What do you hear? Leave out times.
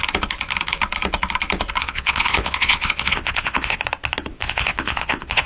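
Fast two-handed typing on a Next Time 75 keyboard with lubed Durock Moss linear switches, PBT keycaps, an aluminium plate and PE foam and tape mods.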